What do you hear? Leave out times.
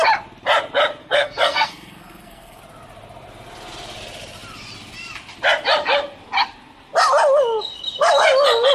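Dogs barking in quick bouts of several barks each, separated by short pauses.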